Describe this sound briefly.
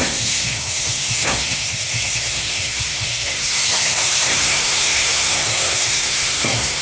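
Crab pieces sizzling in hot oil in an aluminium wok, stirred with a metal spatula.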